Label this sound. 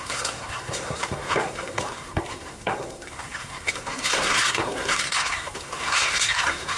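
shaman's belt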